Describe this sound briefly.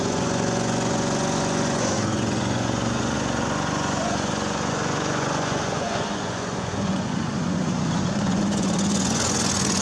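Garden tractor engine running hard under load, its pitch rising and falling as the throttle and load change while the tractor is driven through mud.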